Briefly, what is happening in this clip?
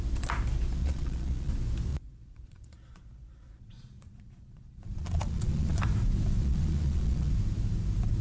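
Typing on a computer keyboard: scattered, irregular key clicks over a steady low hum.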